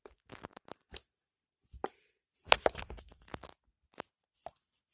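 Scattered short rustles and clicks of plush toys being handled and moved about, with a busier cluster of them about three seconds in.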